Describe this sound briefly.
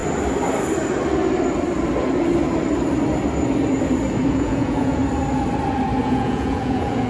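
Milan Metro Line 1 train pulling into an underground station and braking: steady wheel-and-motor rumble that grows loud as the cars come alongside, with a motor whine falling in pitch as the train slows.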